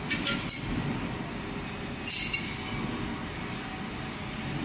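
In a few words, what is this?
wrench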